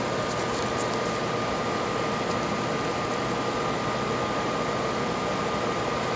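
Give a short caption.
Steady whirring hum of a fan.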